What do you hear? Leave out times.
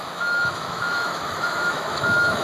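A truck's reversing alarm beeping steadily, a single high tone repeated at even intervals, over a low, uneven rumble.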